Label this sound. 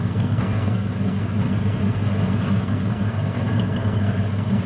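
lathe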